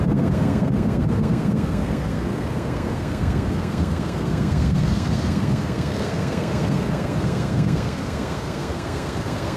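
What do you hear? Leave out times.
A steady rushing hiss of water.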